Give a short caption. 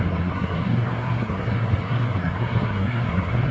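Steady road and engine noise heard inside the cabin of a moving car: a constant low drone with tyre hiss and no sudden events.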